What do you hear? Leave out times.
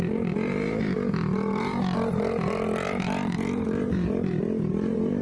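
Small motorcycle engine running and revving continuously while the rider holds a wheelie, its pitch wavering with the throttle. Voices are mixed in.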